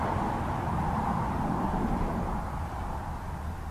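Steady outdoor background noise, a low rumble under an even wash with no distinct events, easing slightly near the end.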